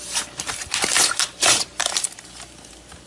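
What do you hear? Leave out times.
Slime being squished, poked and stretched by hand, giving irregular bursts of sharp crackling clicks and pops, thickest in a few clusters.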